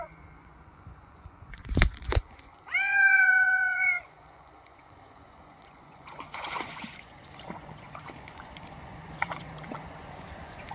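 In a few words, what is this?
cat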